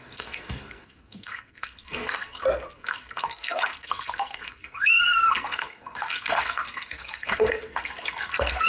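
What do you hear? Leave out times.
Kitten meowing in distress as it is bathed: about five short, high-pitched meows with slightly falling pitch, spread through, over water splashing and sloshing in the sink as hands wash it.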